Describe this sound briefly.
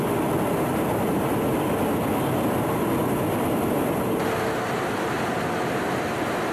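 Steady in-flight cabin noise inside an aerial refuelling tanker's boom operator position.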